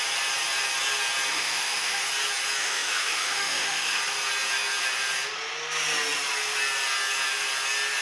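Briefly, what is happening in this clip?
Angle grinder grinding paint off a steel water-heater tank down to bare metal, with a steady grinding rasp over the motor's whine.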